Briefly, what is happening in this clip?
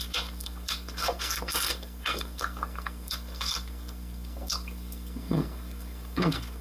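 Close-up eating sounds of seafood being peeled and eaten by hand: irregular wet smacking, chewing and sucking, with small clicks and crackles from shell and fingers.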